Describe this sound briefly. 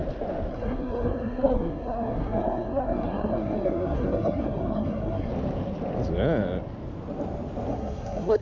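Wind rumbling on the microphone over a steady outdoor wash of noise.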